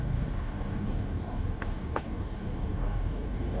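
Steady low rumble of street traffic, with two short sharp clicks a little after the middle.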